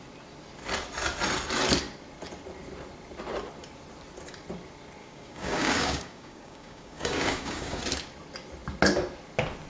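Several short bursts of scraping and rubbing, each lasting about half a second to a second, with a sharp knock near the end.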